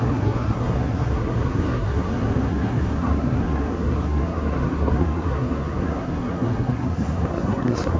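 Spray booth ventilation fans running: a steady rush of air noise, heaviest in the low end, with a constant low hum.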